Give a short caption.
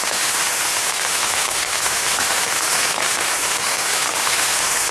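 Steady rainfall, with many individual drops striking close by.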